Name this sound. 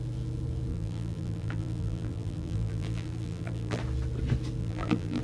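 electrical hum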